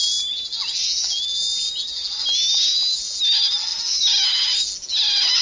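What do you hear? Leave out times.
Chinese hwamei nestlings begging at the nest.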